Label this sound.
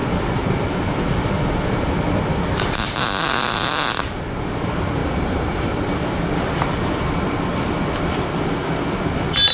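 welder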